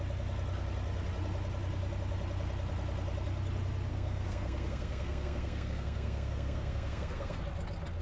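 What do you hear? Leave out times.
A UTB U445 DT tractor's diesel engine running steadily as the tractor drives along, heard from inside its cab.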